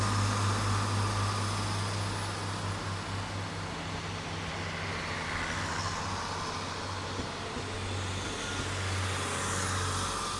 Av. 5 de Outubro, Torres Vedras, Portugal - Train heading south.
Train heading south on a windy Saturday morning. TASCAM DR-40X recorder on A-B setup.